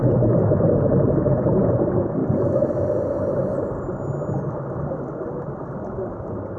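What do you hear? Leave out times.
Muffled underwater noise through a camera housing, with a scuba diver's breathing.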